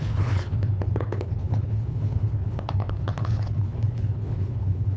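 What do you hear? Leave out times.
Fingernails tapping and scratching on a cardboard tarot deck box, in irregular crisp taps and short scratchy runs, over a steady low hum.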